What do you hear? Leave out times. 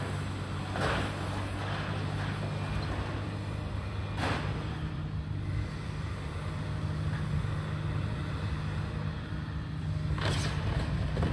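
Heavy diesel demolition machinery running with a steady low engine hum that swells under load at times, with a few sharp knocks and crunches.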